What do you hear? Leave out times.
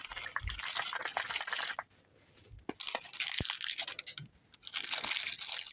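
Crinkling and tearing of plastic candy packaging as Toybox lollipop capsules are opened and a lollipop is unwrapped, with small clicks from the plastic shells.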